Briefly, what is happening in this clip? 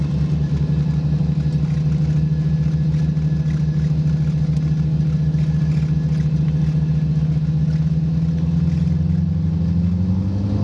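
Cessna 404 Titan's twin turbocharged six-cylinder Continental piston engines running at low taxi power, heard from the cockpit, the two engines slightly out of step so the drone pulses in a steady beat.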